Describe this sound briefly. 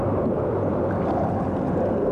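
Steady low rush of wind and choppy water, with a few faint clicks.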